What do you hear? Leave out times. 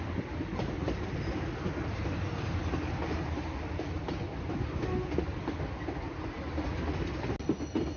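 Passenger train running, heard from on board: a steady rumble of the wheels on the rails with the clickety-clack of rail joints.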